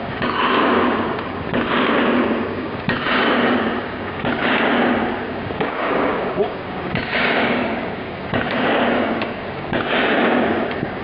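Axe blows struck at the base of a large tree, about one every second and a half, nine in all, each sharp crack trailing off in echo.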